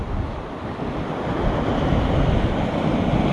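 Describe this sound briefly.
Sea waves breaking and washing over a rocky shore, with wind buffeting the microphone.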